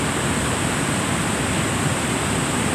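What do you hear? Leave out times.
Steady rushing of river water over a shallow, rocky stretch.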